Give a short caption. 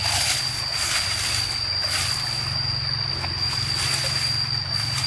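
Outdoor ambience: a steady high-pitched tone over a low hum, with scattered soft rustling sounds.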